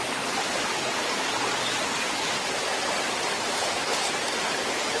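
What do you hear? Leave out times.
Small stream running over rocks: a steady rush of water, with a few faint clicks.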